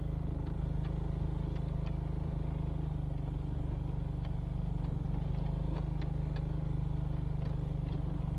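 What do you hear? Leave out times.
Suzuki Smash Revo's small single-cylinder four-stroke engine running at a steady pitch as it climbs a rough dirt track, with light rattles and clicks from the bike jolting over the stones.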